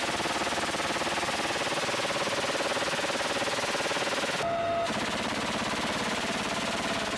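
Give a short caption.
Helicopter door-mounted heavy machine gun firing sustained, fast, continuous bursts.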